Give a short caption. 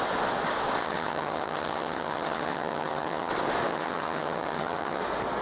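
Weco volcano ground-fountain firework burning: a steady rushing hiss of gold sparks with many small crackles.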